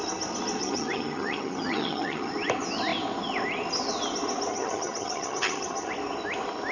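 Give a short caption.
Woodland ambience.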